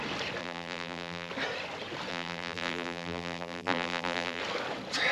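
Sea water sloshing and splashing against a boat's hull, a steady rushing noise, with a brief louder burst of noise about four and a half seconds in.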